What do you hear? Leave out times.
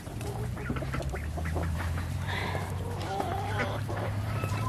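Ducks quacking in short repeated calls, with chickens calling among them.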